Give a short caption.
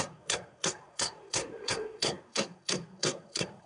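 Hammer blows on a steel plugging chisel, driving it into the soft lime mortar joints around a brick to cut it free.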